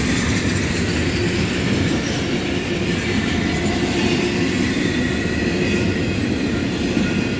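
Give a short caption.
Double-stack intermodal freight train rolling past: a steady, loud rumble of the loaded well cars on the rails, with clickety-clack of wheels over rail joints, a few sharp clicks and faint wheel squeal.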